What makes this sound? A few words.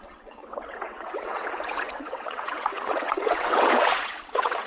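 sea waves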